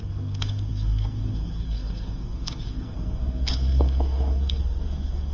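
Needle-nose pliers clicking and scraping against a plastic microwave fuse holder as a fuse is worked out of it. There are a few small sharp clicks, the loudest about three and a half seconds in, over a low steady hum.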